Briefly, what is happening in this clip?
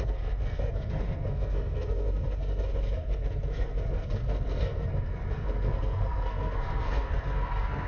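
Wind buffeting the microphone of a bicycle-mounted action camera while riding, a steady heavy rumble mixed with tyre and road noise.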